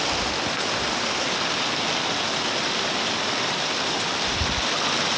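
Steady rain falling, pattering on the surface of a garden pond and the ground around it. A brief low thump comes near the end.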